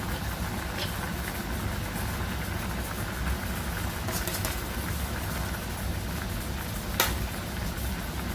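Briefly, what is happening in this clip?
A coconut-milk curry bubbling at a steady boil in a steel pot on a gas burner, with a few light clicks.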